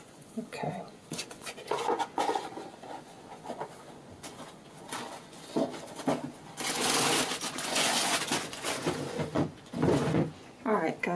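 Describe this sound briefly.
Paper and cardstock being handled and pressed down by hand: irregular rubbing and rustling of paper.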